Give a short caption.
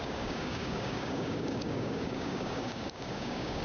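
Steady loud rush of heavy rain and road spray on a car driving through standing water, heard inside the cabin.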